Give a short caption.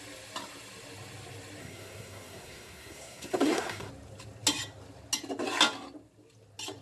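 Steel slotted spoon stirring and scraping grated carrot in an aluminium pressure cooker, knocking against the pot in irregular short clanks.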